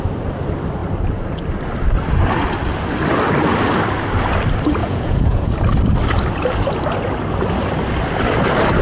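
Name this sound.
ocean waves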